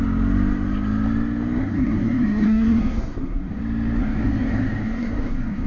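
Triumph motorcycle engine accelerating away from a stop, its pitch rising for about three seconds, dropping suddenly at an upshift, then climbing gently again.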